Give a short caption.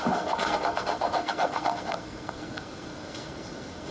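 Small plastic tub of O-ring sealing grease being handled: light clicks and taps of the plastic.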